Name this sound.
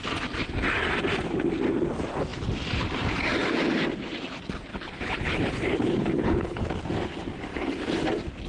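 snowboard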